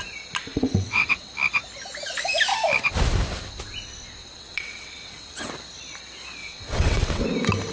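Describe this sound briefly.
Tissue paper rustling and crinkling in several short bursts, over croaking calls and a steady high-pitched tone.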